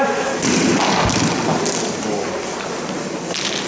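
Sharp clacks of broomball play on ice: brooms striking the ball, four hits, the first about half a second in and the loudest.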